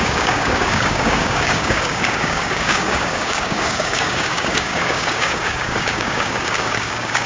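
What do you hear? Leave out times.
Swimmers doing freestyle in a pool: arm strokes and kicks churning the water, with a steady wash of noise and many short, sharp splashes.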